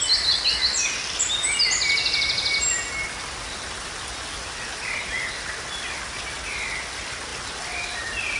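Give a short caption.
Small waterfall splashing steadily over rocks, with a songbird singing over it in spells of rapid trilled phrases.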